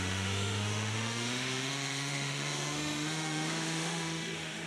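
Pulling tractor's diesel engine running flat out under full load as it drags a weight-transfer sled, its pitch climbing steadily from about a second in.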